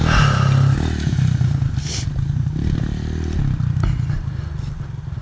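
Kawasaki KLX 140L dirt bike's single-cylinder four-stroke engine running steadily as the bike slides around on snow, with a couple of brief hissing surges.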